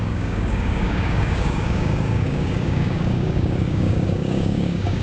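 Road traffic passing close by, mostly motorcycles and cars, their engines making a steady low hum with no break.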